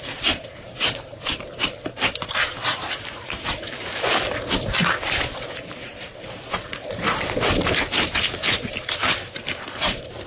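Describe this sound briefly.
Glossy slime being kneaded, stretched and pressed by hand: clusters of sticky crackles and pops, with short quieter pauses between handlings.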